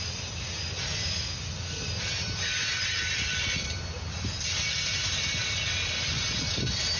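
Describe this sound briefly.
CSX freight train of autorack cars rolling past: a steady low rumble of steel wheels on rail, with high-pitched wheel squeal coming and going throughout.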